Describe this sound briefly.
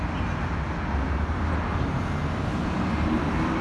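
Road traffic at a city intersection.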